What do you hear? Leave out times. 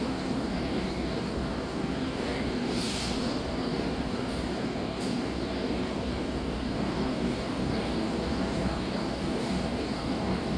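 Diesel engine of a standing train running at idle: a steady hum at an even level.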